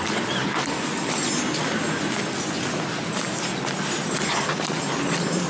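Steady outdoor background noise with scattered light clicks and taps at irregular intervals.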